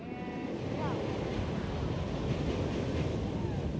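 Steel floorless roller coaster train running along its track, a loud steady roar that builds in about a second and holds, with a few rider shouts over it near the start.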